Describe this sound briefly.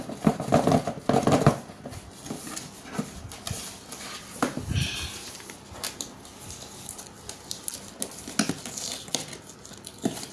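Cardboard shoe box being opened and handled by hand. Scattered sharp clicks and knocks come with short bursts of cardboard and paper rustling and scraping.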